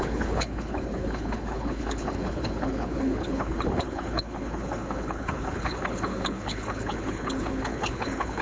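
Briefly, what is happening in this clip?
Bulldozer's diesel engine running steadily.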